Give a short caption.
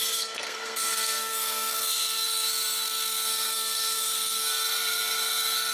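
Table saw running with a steady whine as it rips thin strips of wood along the fence.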